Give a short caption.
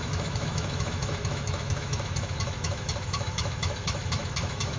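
Arrow C-66 single-cylinder oilfield engine running steadily, powering a pumping unit, with a rapid, even firing beat over a low hum.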